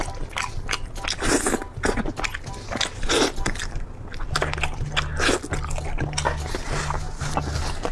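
Close-miked eating of clay-oven roast chicken: a steady run of wet bites, chewing and short mouth clicks and smacks.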